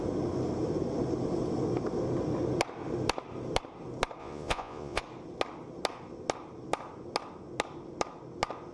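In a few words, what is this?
hammer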